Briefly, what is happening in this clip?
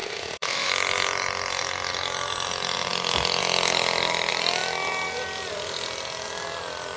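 Model aeroplane engine running in flight, its pitch sliding up and down as the plane passes and changes throttle.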